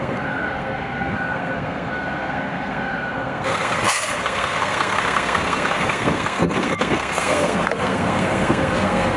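Heavy military trucks running, getting louder about three and a half seconds in, with a few short hisses on top.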